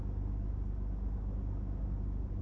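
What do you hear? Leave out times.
Van's RV-10's piston engine and propeller running steadily at high power during the takeoff run, heard through the cockpit intercom as a constant low drone.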